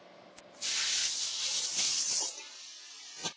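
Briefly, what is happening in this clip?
Compressed air from a hand-held blow nozzle hissing in bursts while it is worked between a plaster casting and its mold to break them apart, over a steady motor hum.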